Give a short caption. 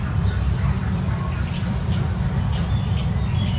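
Weaver birds chirping and chattering at their hanging grass nests in short, high notes.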